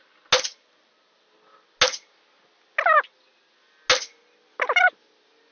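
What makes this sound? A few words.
pistol gunshot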